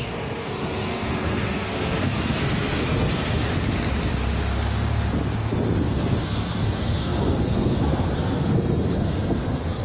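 Wind buffeting the microphone in the open: a steady rushing noise with a heavy low rumble that grows louder from about one and a half seconds in.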